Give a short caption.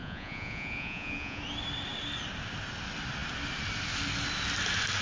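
Arrma Granite RC truck's stock BLX 3200 kV brushless motor whining as it accelerates.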